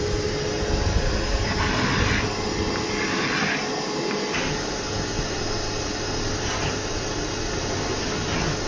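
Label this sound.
shop vacuum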